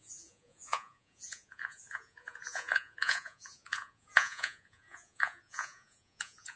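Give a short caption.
Plastic wall-mount broom and mop holder being handled: faint, irregular light clicks and rattles as its plastic clips and hooks are flipped and moved by hand.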